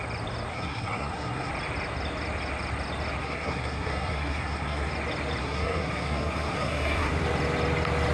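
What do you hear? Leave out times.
Alsthom diesel-electric locomotive hauling a passenger train on approach: a low engine drone that grows steadily louder as it draws near.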